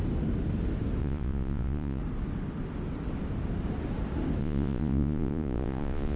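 Wind from the airflow of paragliding flight buffeting the microphone, a steady low rush that grows louder near the end.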